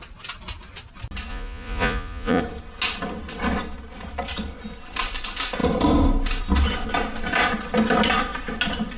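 Temporary adjustable steel post being loosened and lowered from under a floor joist: a run of quick metal clicks and rattles from its screw and the wrench, with one heavier clunk about five and a half seconds in.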